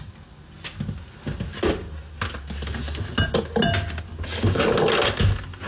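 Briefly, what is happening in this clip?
Kitchen-counter clatter as things are moved about: dishes and utensils knocking and clinking.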